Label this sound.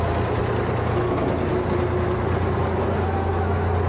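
tractor engine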